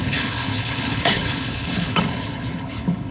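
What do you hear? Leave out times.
Minced pork frying and sizzling in a non-stick frying pan while a wooden spatula stirs and scrapes it, with scattered short knocks of the spatula against the pan.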